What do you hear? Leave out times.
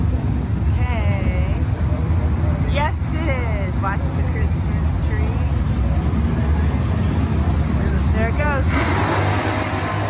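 Two drag-racing cars' engines rumbling at the starting line.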